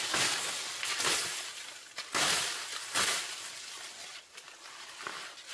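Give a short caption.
Brush and tall grass being cut by hand with a blade.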